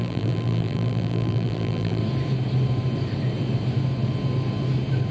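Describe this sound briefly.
Cabin noise of a high-wing airliner with its engines running steadily while it stands almost still: an even drone with a strong low hum and a thin steady whine above it.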